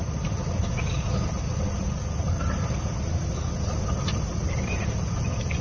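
Steady outdoor background: a low rumble with a steady high insect hiss, and a few faint short chirps scattered through it.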